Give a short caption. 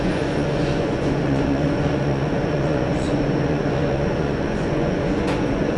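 Suburban electric train heard from inside the carriage while running: a steady rumble of wheels on rail with a faint motor hum.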